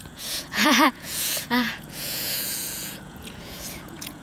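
A woman's brief wordless vocal sounds: a short wavering hum about a second in and a shorter one just after, with soft breathy exhales between and after them.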